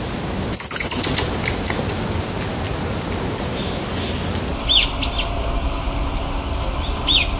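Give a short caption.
Wild birds calling in woodland.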